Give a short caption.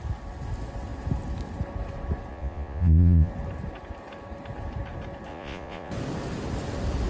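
Outdoor wind gusting over the microphone in uneven low surges, under a faint steady hum.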